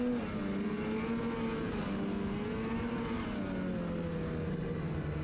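Lynx Rave RE 600R snowmobile's Rotax 600R E-TEC two-stroke twin running hard at speed, its revs wavering up and down, then easing off over the last couple of seconds.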